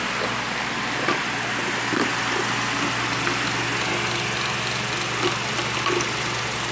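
A man drinking from a plastic cup: a few short faint clicks and swallows, the loudest a little over one and a half seconds in, over a steady background hum and hiss.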